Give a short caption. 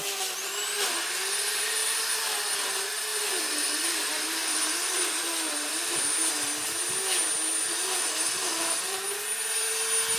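Corded electric hedge trimmer running as it cuts into a bush, a steady motor whine whose pitch sags and wobbles as the blades take the load.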